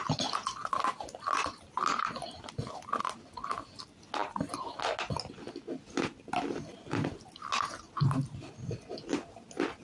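Baked clay pot pieces coated in white paste being bitten and chewed: a string of sharp, irregular crunches, roughly one or two a second.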